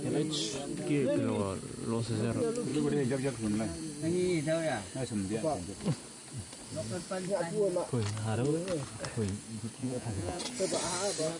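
People talking throughout, over a steady faint high hiss.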